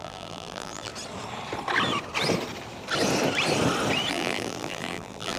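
Large ARRMA 8S electric RC basher truck driven hard on loose dirt in throttle bursts: the motor's whine rises and falls in pitch, over the rush of tyres throwing up dirt, loudest from about one and a half seconds in.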